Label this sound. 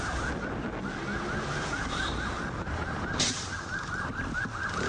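police siren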